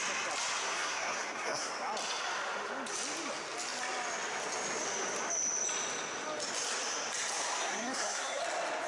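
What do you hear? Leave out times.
Ball hockey game play echoing in an arena: a run of sharp knocks as sticks hit the ball and the concrete floor, over a steady din of players' indistinct shouts.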